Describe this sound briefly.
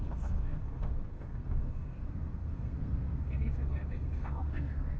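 Steady low rumble of a car's engine and tyres, heard from inside while driving slowly.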